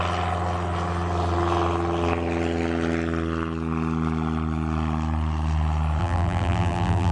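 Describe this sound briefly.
Cessna 172N Skyhawk's four-cylinder engine and propeller at full takeoff power: a steady drone that grows louder as the plane rolls and lifts off.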